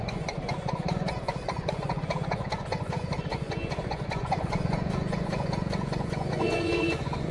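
An engine idling steadily with a fast, even throb. A brief horn-like tone sounds about six and a half seconds in.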